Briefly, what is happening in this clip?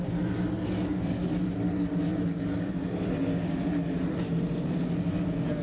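Offshore racing powerboats running flat out, with a helicopter flying low alongside.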